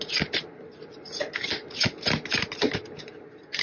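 Tarot card deck being shuffled by hand: an irregular run of quick card slaps and flicks, pausing briefly about a second in and again near the end.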